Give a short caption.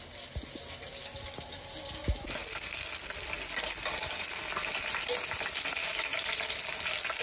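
Breaded pork fillets deep-frying in a pan of hot oil.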